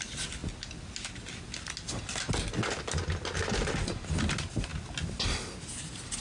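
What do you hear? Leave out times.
Plastic toy foam-dart blasters being handled: a run of sharp, irregular plastic clicks, knocks and rattles.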